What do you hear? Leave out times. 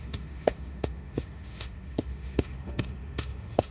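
A steady low hum.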